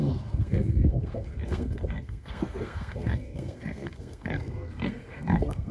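Pigs making short, irregular calls while two female pigs fight.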